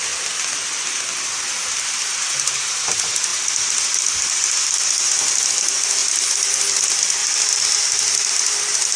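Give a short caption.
N-gauge model trains running on the track: a steady rolling hiss of wheels and motors.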